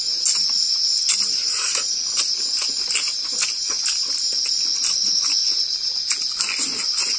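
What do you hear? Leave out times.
Insects trilling steadily at a high pitch throughout, over close eating sounds of a man eating fish and rice by hand: scattered chewing and lip-smacking clicks.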